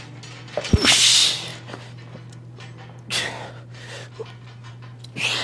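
A man's sharp, forceful exhales, three of them about two seconds apart, as he works through reps of cable chest flies. A sharp clunk comes just before the first.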